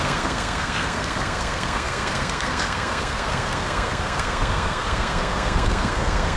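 Floodwater rushing across a flooded path, a steady rushing noise, with wind rumbling on the microphone that grows gustier about four and a half seconds in.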